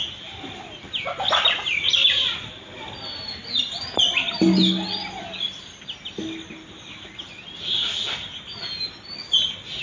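Birds chirping and calling in short bursts, with one sharp click about four seconds in and a short low call just after it.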